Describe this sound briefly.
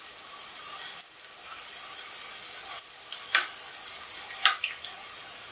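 Garlic potato nuggets shallow-frying in hot refined oil in a frying pan, giving a steady sizzle.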